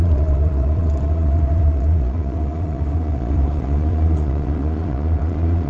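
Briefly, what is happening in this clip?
Vehicle engine running with heavy road rumble, heard from inside the cabin while driving.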